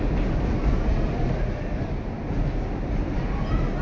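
Bumper cars rolling across the rink floor, a steady low rumble.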